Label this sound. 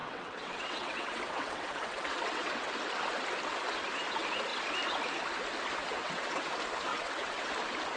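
stream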